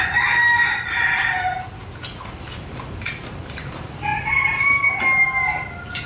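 A rooster crowing twice, each crow lasting a second or two, the second about four seconds after the first. Light clicks of chopsticks and a spoon against bowls come in between.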